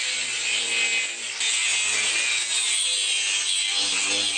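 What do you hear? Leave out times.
An angle grinder disc grinding into a steel axe head clamped in a vise.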